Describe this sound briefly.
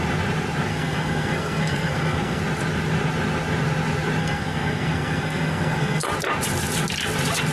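Small ceramic dishes and chopsticks clinking and knocking on a steel kitchen counter as food is set out.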